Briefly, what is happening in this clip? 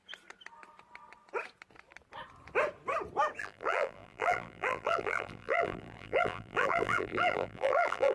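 Dogs barking.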